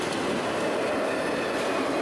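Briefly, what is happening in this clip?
Freight train of enclosed autorack cars rolling steadily past close by, its steel wheels clicking over the rails.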